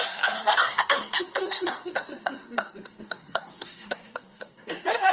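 People laughing in quick, repeated bursts, with a louder stretch of voice about five seconds in, over a steady low hum.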